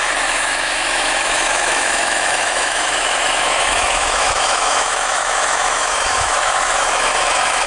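Huter electric hedge trimmer running steadily, its reciprocating blades clipping thuja shoots, then switched off suddenly near the end.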